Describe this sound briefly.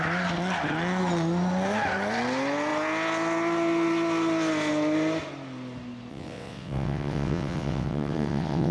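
A BMW E36 3 Series coupé sprint-rally car being driven hard: the engine revs up and drops back again and again through gear changes, with tyres squealing as it slides through the corners. The sound jumps abruptly in loudness several times.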